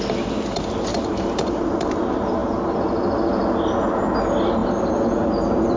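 A geological hammer striking limestone: about five sharp knocks in the first two seconds. Under them a steady low drone swells toward the end, with faint high chirps.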